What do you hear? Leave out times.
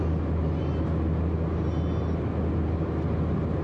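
Steady in-flight drone of an Airbus A319's IAE V2522-A5 turbofan engine, heard inside the cabin at a window seat by the wing. It holds an even, low-pitched level throughout, with no change in power.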